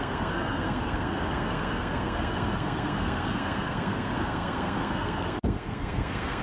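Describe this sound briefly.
Strong blizzard wind blowing as a steady rush.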